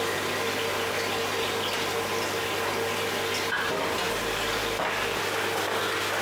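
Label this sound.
dog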